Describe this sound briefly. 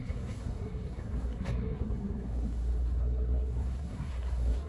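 Iveco Crossway Line bus under way, heard from the driver's seat.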